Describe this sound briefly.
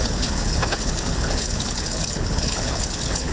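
Running, gushing water with scattered sharp clicks and knocks of shellfish and shells being handled.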